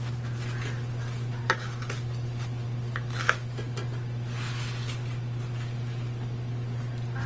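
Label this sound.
bread knife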